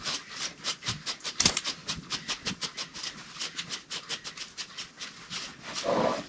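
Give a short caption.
Horses in a stable: a steady run of quick, sharp clicks and knocks.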